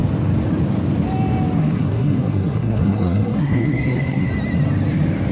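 A horse whinnying, with a few thin wavering cries, over a steady low rumble of a truck engine.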